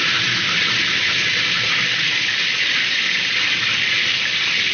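A steady, even hiss with no pitch or rhythm, water-like in character.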